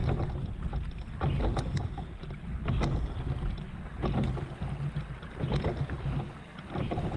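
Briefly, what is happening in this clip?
Oars working in their oarlocks as two men row a boat together.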